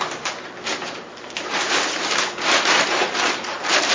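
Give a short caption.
Plastic mailer bag crinkling and rustling in irregular crackles as it is opened and a garment is pulled out of it.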